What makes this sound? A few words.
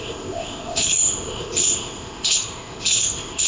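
animal chirp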